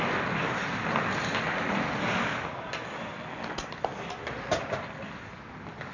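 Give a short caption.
Hockey skates scraping and carving on rink ice.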